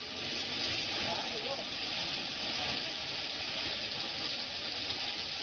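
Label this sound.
rain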